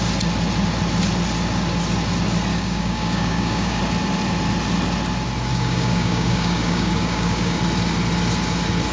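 A steady low mechanical hum of background machinery running, with a couple of faint light clicks about half a second and a second in.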